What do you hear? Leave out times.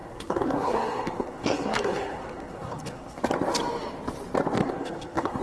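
Tennis rally on a hard court.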